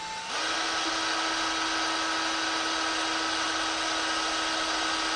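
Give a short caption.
Cordless Ryobi 18V drill running steadily with a constant whine as it drills out a broken, heat-seized exhaust manifold flange stud.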